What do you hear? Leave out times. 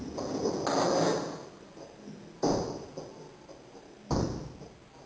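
Skateboard on concrete during flatground tricks: about seven sharp clacks of the deck and wheels hitting the ground, with stretches of wheels rolling in between.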